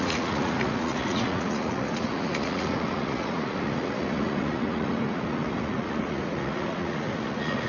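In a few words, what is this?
traffic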